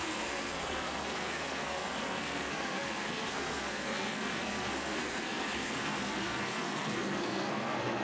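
A pack of NASCAR Whelen Modified race cars running at speed on the track, their V8 engines blending into a loud, steady, unbroken drone.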